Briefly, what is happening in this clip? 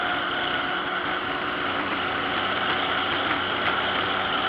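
Vintage tractor engine running as the tractor travels along the road.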